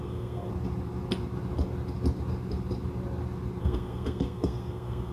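Small sharp clicks and taps, about half a dozen spread irregularly, as a thin metal glue applicator works adhesive into a wallet's split edge, over a faint low hum.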